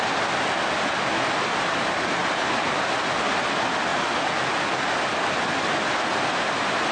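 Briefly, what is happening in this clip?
Small, fast stream cascading over rocks: a steady, unbroken rush of water.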